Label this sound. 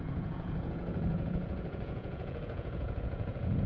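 car engine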